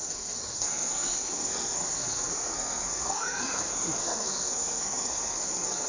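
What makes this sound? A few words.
insects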